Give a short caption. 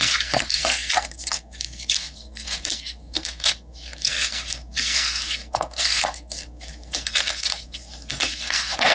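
Thin Bible pages being turned and rustled, a run of irregular papery swishes and crinkles.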